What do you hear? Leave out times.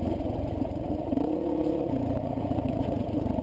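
Honda CRF450X four-stroke single-cylinder dirt bike engine under way, revving up and down over and over with the throttle.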